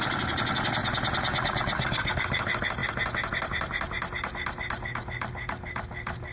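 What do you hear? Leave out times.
Homemade single-cylinder, single-acting pneumatic piston engine running smoothly on compressed air, a rapid, even mechanical beat with each stroke.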